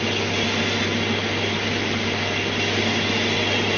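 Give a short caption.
Steady mechanical hum and fan-like whir of an ambulance's patient compartment.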